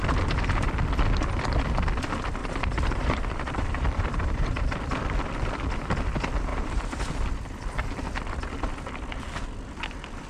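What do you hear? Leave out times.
Mountain bike rolling over a rocky trail: tyres crunching on stones and gravel with many rattling clicks over a steady low rumble.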